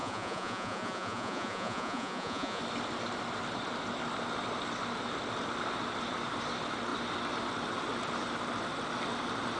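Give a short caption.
Steady rush of splashing water from a swimming pool's water feature.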